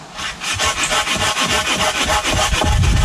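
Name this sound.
wood rasping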